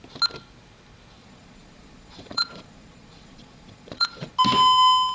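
Honeywell Vista 20P alarm keypad beeping as its keys are pressed: four short key beeps spaced out over a few seconds, then one longer, louder beep of about a second near the end, after the last digit is entered.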